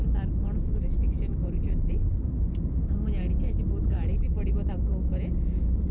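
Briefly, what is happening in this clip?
Steady low rumble of a car on the move, heard from inside the cabin, with a voice talking over it in stretches.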